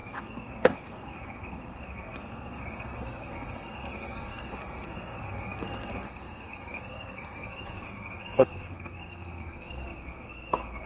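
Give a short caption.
Tennis balls struck by rackets and bouncing on the court during a rally.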